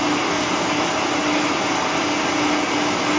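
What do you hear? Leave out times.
Metal shaper running and taking a cut across the angle plate's seat with a single-point tool.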